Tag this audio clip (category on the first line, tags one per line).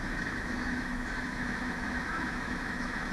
Soundscapes > Nature
field-recording
nature
data-to-sound
artistic-intervention
raspberry-pi
natural-soundscape
sound-installation
modified-soundscape
phenological-recording
Dendrophone
alice-holt-forest
soundscape
weather-data